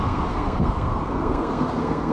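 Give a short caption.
Wind buffeting an action camera's microphone during an off-road e-bike ride, with steady rumble from the bike and trail.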